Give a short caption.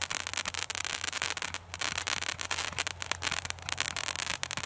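A 180-shot Roman candle firing shot after shot in quick succession. The launch pops run together with the crackling of each star's golden tail into a continuous, dense crackle.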